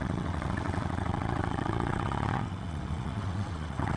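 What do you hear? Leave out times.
Motorcycle engine running steadily, with a continuous low rumble that dips briefly now and then.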